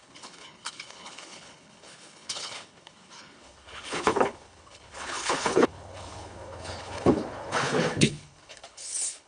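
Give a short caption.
Hand-tool building work.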